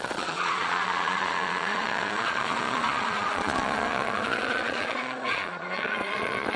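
Two drag-race cars, a VW Golf II with a 1.8 turbo four-cylinder and a second car, launching hard side by side from the line with tyres squealing, their engines revving up through the gears at full throttle. The pitch rises with a couple of drops at gear changes.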